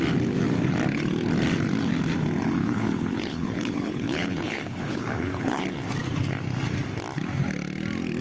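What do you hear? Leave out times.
Several motocross bikes revving hard as they race over the jumps of a dirt track, the engine pitch rising and falling as riders throttle on and off.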